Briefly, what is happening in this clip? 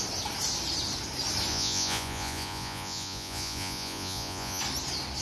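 A large flock of caged finches, many of them Gouldian finches, fluttering and calling: a steady rustle of wings under a dense chatter of short, high chirps.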